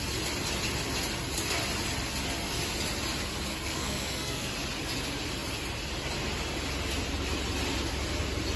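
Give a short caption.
Waste circuit board recycling machine running, separating ground boards into metal powder and resin fibre: a steady, even rushing noise with a few sharp ticks.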